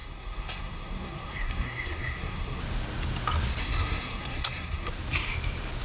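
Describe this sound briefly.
Scattered light computer keyboard keystrokes and mouse clicks over a steady low hum.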